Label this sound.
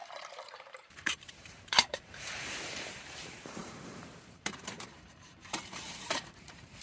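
pouring liquid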